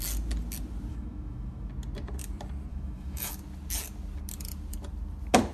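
Light metallic clicks and rattles of steel bolts and a socket tool being handled while the last bolts of a scooter's gearbox cover are unscrewed and picked out, a few scattered clinks with a sharper one near the end.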